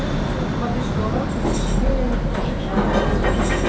Woman talking in kitchen - Yamas
Woman working in a kitchen
16 November 2012, 21:04